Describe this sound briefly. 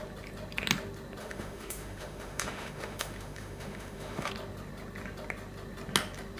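A cat eating from a bowl.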